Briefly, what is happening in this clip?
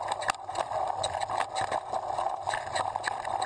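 Downhill mountain bike descending a rough dirt trail, heard from a rider-mounted camera: a steady rush of wind and tyre noise with frequent clicks and rattles from the bike over bumps.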